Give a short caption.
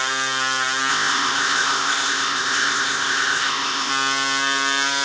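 Model airplane two-stroke diesel engine running on a bench-test stand, a steady high-pitched buzz.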